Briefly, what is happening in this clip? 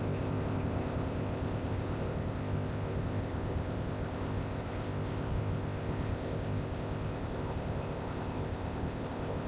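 A light single-engine propeller plane's engine and propeller run steadily, heard inside the cockpit with rushing air on the landing approach.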